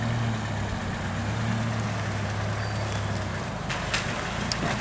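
Jeep Wrangler engine running steadily at low revs as it crawls through a rocky stream crossing. Its hum drops away about three and a half seconds in, and a few sharp clicks follow near the end.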